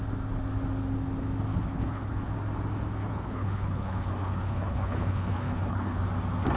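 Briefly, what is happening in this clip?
Komatsu PC200LC-8 excavator's diesel engine running steadily under hydraulic load as the upper structure swings and the boom and arm move.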